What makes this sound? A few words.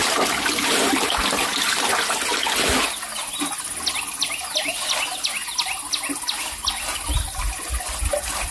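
water and insects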